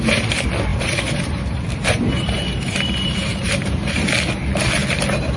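Orange half pressed by hand onto a plastic manual citrus reamer: faint wet squishing and crackling of the pulp, with a couple of sharper clicks, over a steady low hum.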